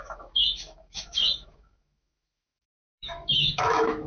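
A few short, high bird chirps: two in the first second and a half and another near the end. Under them are faint clicks of a steel plate as chopped onion is scraped off it into a pot. The sound drops out completely for about a second and a half in the middle.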